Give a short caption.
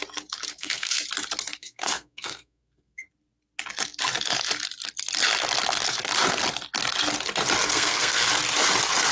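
Baseball card pack wrappers being torn open and crinkled, in spells of rustling with brief pauses between them.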